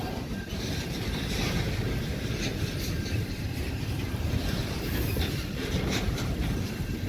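Intermodal freight train's container well cars rolling past, a steady low rumble of wheels on rail with a few scattered clicks.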